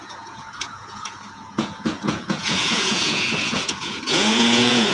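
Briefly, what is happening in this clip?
Water spraying from a hose onto steel rebar and formwork, wetting the deck before the concrete pour.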